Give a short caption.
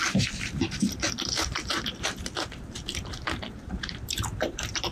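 Close-miked eating: wet chewing and crunching with a dense run of quick mouth clicks, from mouthfuls of braised pork leg and a crisp raw green vegetable dipped in chili sauce.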